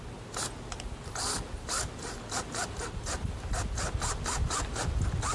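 Cordless drill driving a pocket-hole screw into particle board, heard as a series of short rasping bursts of the screw grinding into the board. The bursts come faster in the second half, about four or five a second.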